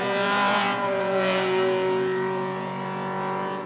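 Race car engine running hard through a corner, a steady, strong engine note that dips a little in pitch after the first second and a half, with two short rasping flares early on. The note changes to a different pitch near the end.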